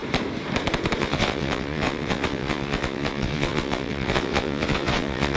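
Fireworks display going off: a dense, continuous crackle of many sharp bangs in quick succession over a low rumble.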